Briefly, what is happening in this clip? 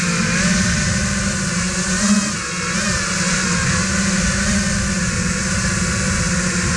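Brushless motors and propellers of an iFlight Nazgul 5 FPV quadcopter, heard from the onboard GoPro, buzzing steadily with a pitch that wavers as the throttle changes.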